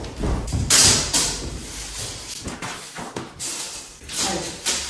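Footsteps and handling noises as someone moves about a bare room under renovation, with a sharp knock about a second in.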